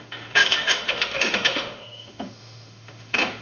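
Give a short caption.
A jack being worked to raise a fuel tank under a vehicle: bursts of metallic clanking and ratchet-like clicking, with a steady low hum underneath.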